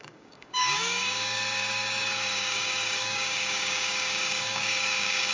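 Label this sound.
drill press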